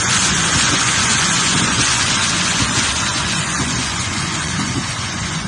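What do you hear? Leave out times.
A car's engine humming steadily under a loud, even hiss of rain or rushing air, heard from inside the vehicle.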